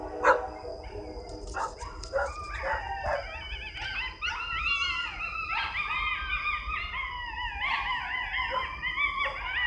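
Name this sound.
coyote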